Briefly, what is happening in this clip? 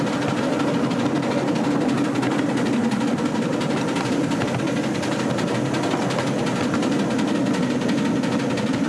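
Miniature steam locomotive hauling a ride-on train, with a steady running noise of the engine and its wheels on the track.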